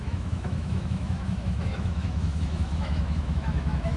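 Busy city street ambience: a steady low rumble of passing traffic, with faint voices of passers-by.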